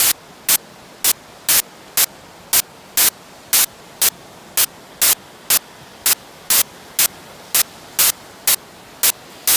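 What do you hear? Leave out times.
Steady hiss of surf and wind.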